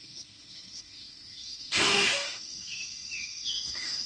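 A harmonica blown once, a short harsh chord about two seconds in, played the wrong way round. Under it, a steady high insect drone with scattered bird chirps.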